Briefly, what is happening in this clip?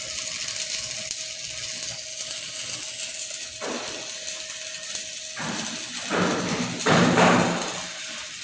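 Stick (arc) welding rebar.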